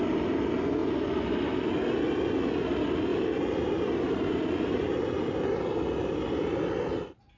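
Gas blowtorch on a gas cylinder burning with a loud, steady rushing flame as it is swept over wooden planter boards to scorch them, the sound wavering slightly as the torch moves. It stops abruptly about a second before the end.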